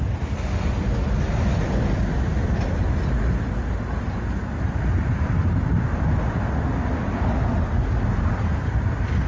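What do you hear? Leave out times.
Steady low outdoor rumble that wavers in strength, with no single clear source standing out.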